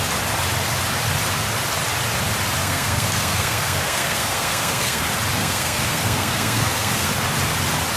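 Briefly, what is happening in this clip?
Rain falling steadily in a dense, even hiss, with a low rumble underneath that swells and fades several times.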